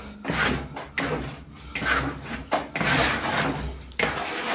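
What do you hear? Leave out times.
Hands kneading a stiff sweet yeast dough for rosca bread on a work surface: irregular rubbing and pressing strokes with short pauses.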